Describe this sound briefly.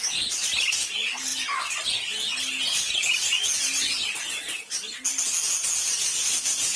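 Budgerigars chattering and warbling without a break, a dense stream of high chirps and twitters.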